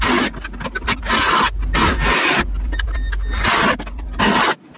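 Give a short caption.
Hand tools and bolts clattering and scraping against a steel truck cab while it is bolted together: many sharp clicks and knocks.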